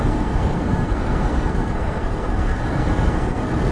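Twin-cylinder motorcycle running steadily at highway speed, its engine hum under a heavy rush of wind noise on the microphone.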